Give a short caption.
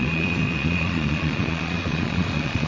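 Wind buffeting the microphone, a rough, fluctuating rumble that slowly eases off, with a faint steady high whine underneath.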